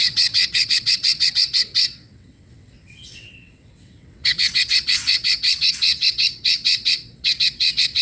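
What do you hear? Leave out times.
Female plain prinia (prenjak sawah) giving its long rasping 'ngekrek' call.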